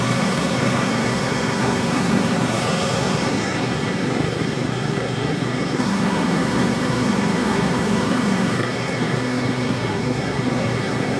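Riding lawn tractor's engine running steadily, its pitch and loudness dipping slightly a couple of times.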